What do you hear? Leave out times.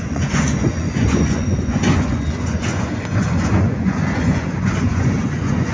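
Freight train of steel gondola cars rolling past close by: a steady rumble of steel wheels on rail.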